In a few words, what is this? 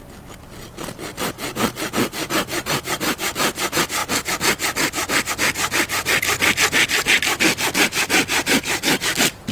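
hand saw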